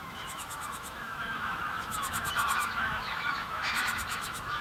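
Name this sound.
geese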